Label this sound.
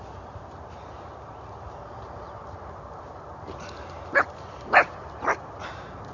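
dog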